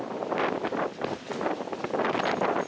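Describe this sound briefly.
Wind blowing in gusts across the microphone, surging and easing.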